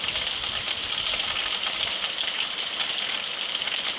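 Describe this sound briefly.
Torrential rain pelting corrugated roofing: a dense, steady hiss of countless drop impacts.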